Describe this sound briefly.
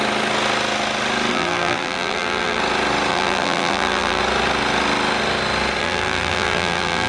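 Homemade scroll saw, driven by a recycled electric fan motor, running steadily as its blade cuts a small block of wood.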